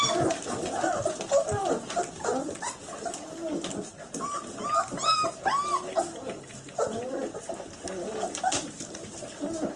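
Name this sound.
puppy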